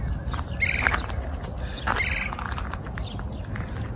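A small bird chirping, three short calls about a second apart, over a low outdoor rumble.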